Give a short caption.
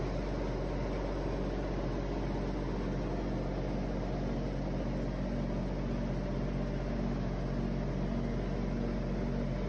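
A steady mechanical drone like an engine idling, with an even pulsing throb in it.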